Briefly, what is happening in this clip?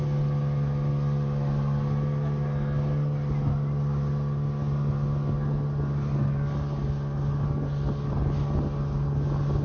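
Speedboat engine running at a steady speed, a constant low drone that holds the same pitch throughout, with wind buffeting the microphone.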